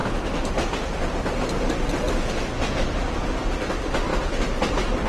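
Passenger train running along the track: a steady rumble of the coaches with irregular clacks and knocks of the wheels over the rail joints.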